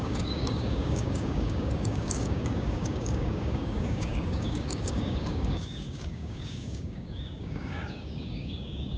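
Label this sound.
eggshell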